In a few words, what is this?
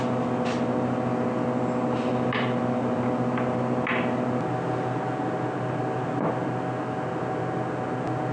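wooden dowel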